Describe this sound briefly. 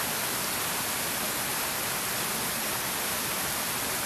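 Steady rushing of river white water, an even hiss-like noise that does not change.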